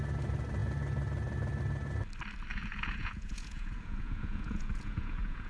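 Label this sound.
icebreaker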